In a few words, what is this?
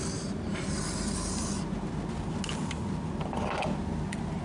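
chalk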